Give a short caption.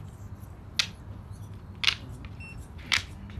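Wooden xiangqi pieces clicking down onto the board as they are set out for a game.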